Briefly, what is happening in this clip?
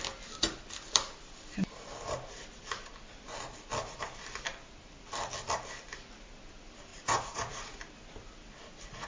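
Kitchen knife cutting fresh ginger root on a wooden cutting board.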